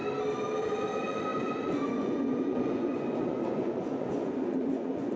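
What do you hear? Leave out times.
ZSSK class 671 double-deck electric multiple unit pulling away: its traction electrics whine in a stack of tones that rise and jump up in pitch a few times as it accelerates.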